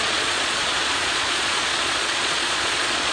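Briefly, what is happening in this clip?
Steady rush of running water from a woodland creek and small waterfall, an even hiss with no breaks.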